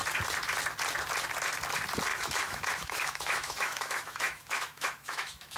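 Audience applauding, a crowd of hands clapping. The clapping thins out and dies away near the end.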